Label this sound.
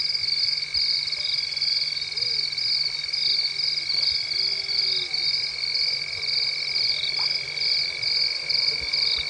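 crickets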